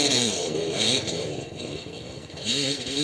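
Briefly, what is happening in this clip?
Dirt bike engine revving hard and unevenly as the bike climbs a steep slope, its pitch rising and falling with the throttle.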